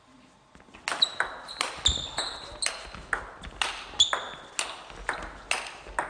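Celluloid-type table tennis ball clicking off bats and the table in a rally, about three sharp hits a second, starting about half a second in after a quiet start.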